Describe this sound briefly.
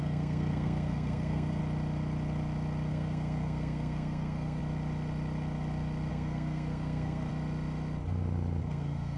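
KTM 890 Duke L's parallel-twin engine running at a steady note.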